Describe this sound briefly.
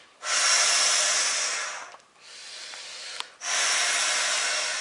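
A person blowing up an inflatable vinyl beach ball by mouth.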